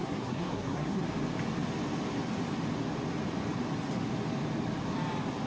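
Steady low rushing hum at the stove, with a wooden spatula stirring through a large pan of simmering minced pork and making a few faint ticks.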